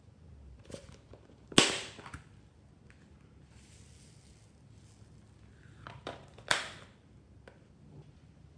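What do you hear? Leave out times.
Toppings being added to glass dishes of slime.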